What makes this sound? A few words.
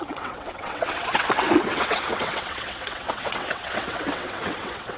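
water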